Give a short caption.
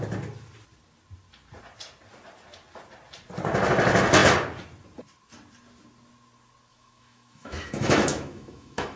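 Wooden-framed paper sliding door rattling and scraping in its track as a cat paws at it. The sound comes in four separate bursts.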